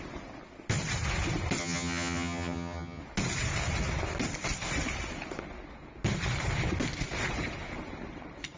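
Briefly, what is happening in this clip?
Aerial fireworks shells bursting.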